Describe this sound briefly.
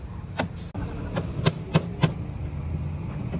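Hammer knocking on timber formwork.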